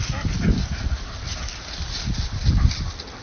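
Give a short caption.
Dogs moving about on grass, with irregular low thuds and faint rustling.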